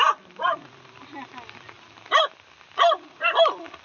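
A dog barking: about six short barks, two near the start and a quicker run of four in the second half.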